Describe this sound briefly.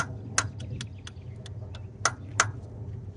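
Hammer tapping a metal punch against a carburetor mixture-screw cap to dent it, giving sharp, ringing metal-on-metal taps. The taps come in scattered groups.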